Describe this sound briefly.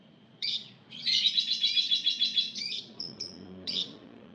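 A flock of Fischer's lovebirds calling: a steady run of short, shrill chirps.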